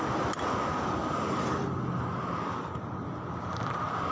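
Road traffic passing on a highway, a steady rush of tyre and engine noise that swells and eases as vehicles go by, with a single sharp click about half a second in.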